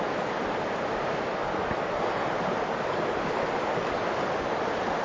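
Steady rush of a river running high after rain, water flowing fast over a stony bed.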